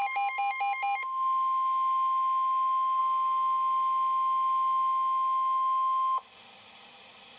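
Midland weather alert radios sounding a flood warning alert: about a second of rapid beeping that alternates between two pitches, then the steady 1050 Hz NOAA Weather Radio warning alarm tone, loud, for about five seconds. The tone cuts off suddenly, leaving faint radio hiss, the pause before the spoken warning message.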